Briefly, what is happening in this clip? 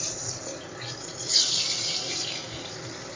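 Boiled jackfruit pieces going into hot mustard oil in a kadai.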